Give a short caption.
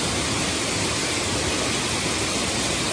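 Steady rush of water cascading over rocks in a waterfall stream, an even hiss that does not let up.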